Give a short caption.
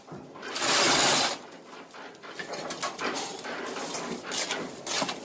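Bricklaying: a steel trowel scraping mortar and tapping hollow clay bricks into place.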